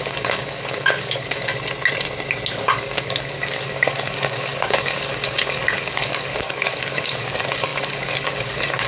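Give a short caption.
Panko-crusted catfish nuggets deep-frying in hot oil: a steady sizzle with frequent crackling pops.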